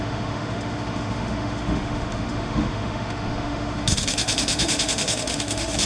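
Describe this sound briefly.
Laser engraver stippling the surface of an airsoft gun part.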